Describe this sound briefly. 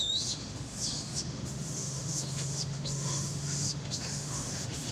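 Infant long-tailed macaque screaming in distress, a rapid string of high-pitched squealing cries, some rising and falling in pitch, as an adult pushes it away.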